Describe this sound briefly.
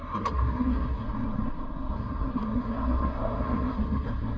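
1957 Morris Minor's 948 cc four-cylinder engine heard from inside the cabin while driving.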